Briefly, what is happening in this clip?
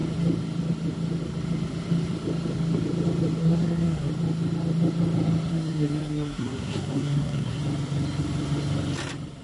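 Boat engine running steadily under way, a constant hum over wind and water noise.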